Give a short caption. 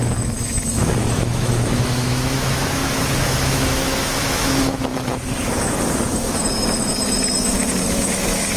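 Electric motors and propellers of a small remote-controlled camera aircraft, recorded from the aircraft itself: a steady droning hum with a thin high whine, its pitch shifting a little as it flies, over a rush of air.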